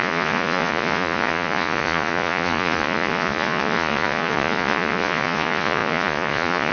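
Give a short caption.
Large theatre audience applauding steadily, a dense, even clapping that holds at one level throughout.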